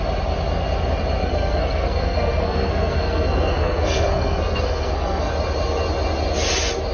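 Norfolk Southern diesel locomotives passing close by, a loud steady deep engine rumble with wheels rolling on the rails. Two short hissing bursts cut in, a brief one about halfway through and a longer one near the end.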